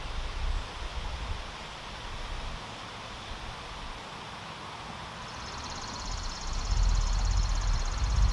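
Outdoor ambience: a low wind rumble on the microphone that swells louder over the last few seconds, with an insect's high, rapidly pulsing trill for about three seconds from the middle.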